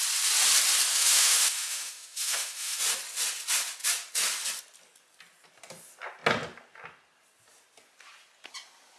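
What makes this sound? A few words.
plastic bag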